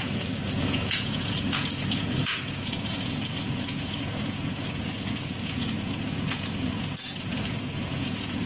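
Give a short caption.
Pieces of textured soy protein sizzling steadily as they fry in a pan, with a few sharp clicks as a metal spoon knocks against the pan while turning them.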